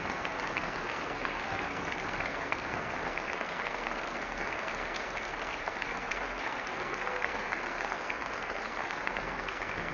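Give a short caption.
Audience applauding steadily.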